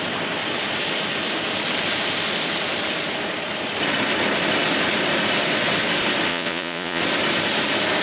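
Steady rushing noise of a tanker truck's high-pressure hose jet spraying water onto paving stones, with the truck's engine running to drive the pump. It gets louder a little over three and a half seconds in.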